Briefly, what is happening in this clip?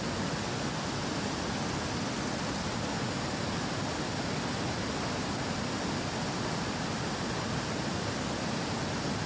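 Small river waterfall pouring over a rock ledge into a pool: a steady, unbroken rush of falling water.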